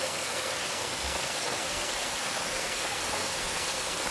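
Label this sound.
background noise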